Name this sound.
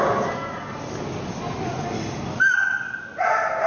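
dog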